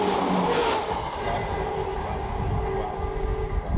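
Passenger train running past along a station platform at speed: a steady rumble of carriages and wheels with a level whine over it. A short sharp knock near the end.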